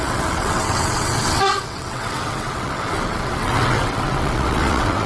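Mercedes-Benz Axor 1840 truck's diesel engine running on the move, with one short horn toot just under one and a half seconds in. The engine eases off after the toot and picks up again about three and a half seconds in.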